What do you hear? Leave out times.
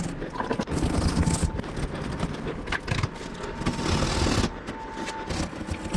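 Handling noise: rustling stretches and scattered light clicks and taps as tiling tools and materials are moved about.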